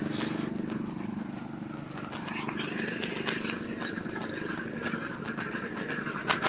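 A steady low engine hum in the background, with a short run of quick, high bird chirps about one and a half seconds in.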